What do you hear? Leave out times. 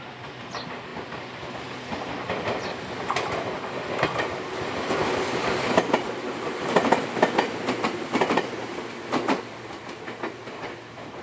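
A two-car Ryutetsu Nagareyama Line electric train passing close by, its wheels clacking over the rail joints.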